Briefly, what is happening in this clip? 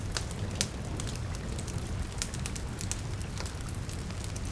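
Rain and a crackling fireplace as a steady ambient bed: an even rain hiss and low rumble, with sharp crackling pops scattered throughout.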